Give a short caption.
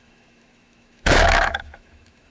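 Underwater ambience picked up by a camera on a speargun.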